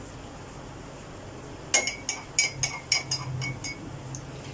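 A spoon clinking against the inside of a ceramic mug while stirring honey into kahwa: a quick run of about ten light clinks, starting about two seconds in and lasting about two seconds.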